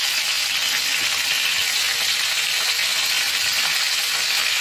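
Chicken leg quarters sizzling steadily as they fry in hot oil in a pan, being browned briefly so they stay whole.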